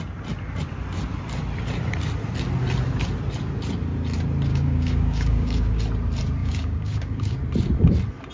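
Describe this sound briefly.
A large spotted fish being scaled with a toothed hand scaler.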